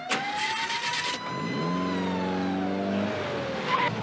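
A dune buggy's engine starts with a rough burst and then revs up as the buggy pulls away. Over it, a siren wails slowly, rising and then falling in pitch.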